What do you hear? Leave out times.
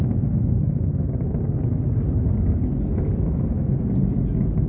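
Rocket launch heard from a distance: a deep, continuous rumble with dense crackling from the climbing rocket's motors.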